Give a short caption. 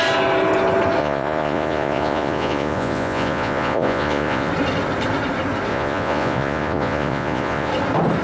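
Water-powered circular saw: the saw and its drive run with a steady hum.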